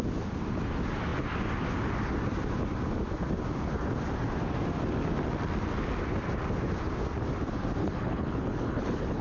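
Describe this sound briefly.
Steady wind buffeting the microphone of a camera on a moving vehicle, mixed with road and tyre noise.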